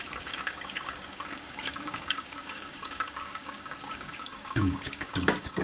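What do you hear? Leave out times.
Newly installed toilet fill valve opening as the water supply is turned on: water comes on suddenly and rushes steadily into the tank.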